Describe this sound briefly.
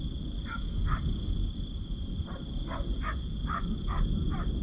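Distant thunder rumbling low and steady.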